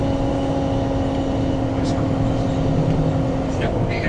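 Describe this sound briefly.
A MAN NL313F CNG city bus heard from inside the cabin, with its E2876 natural-gas engine and ZF Ecolife automatic gearbox running.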